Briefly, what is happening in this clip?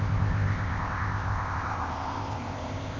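Road traffic outdoors: a steady low rumble.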